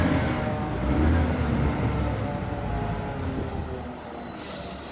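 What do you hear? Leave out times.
Caterpillar 966C wheel loader's diesel engine running.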